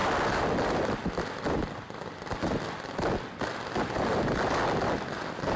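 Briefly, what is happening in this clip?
A barrage of ground-level firecrackers going off in rapid, unbroken succession, loud bangs and crackling that start suddenly and ease slightly in places before building again.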